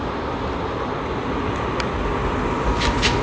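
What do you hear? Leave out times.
SNCF CC 6500-class electric locomotive hauling a train of coaches draws nearer over the pointwork, its running noise growing steadily louder.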